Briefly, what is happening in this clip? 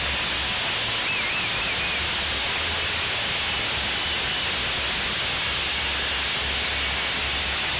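Pyrotechnic fountains spraying sparks with a loud, steady hissing roar.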